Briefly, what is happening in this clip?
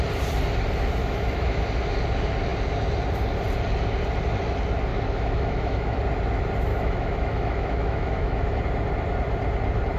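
EMD GP9RM diesel switching locomotives running steadily with a low, even engine drone.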